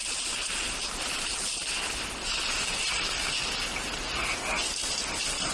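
Footsteps crunching on thin snow: an irregular run of crisp little crackles over a soft hiss.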